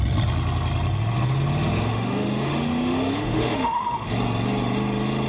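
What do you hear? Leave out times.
Exhaust note of a 1995 Ford F150's 302 V8, fitted with an exhaust cutout, pulling through the gears of its five-speed manual.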